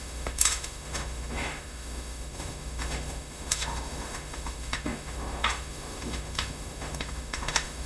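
Irregular light clicks and clinks of small metal parts and tools being handled, over a steady low hum.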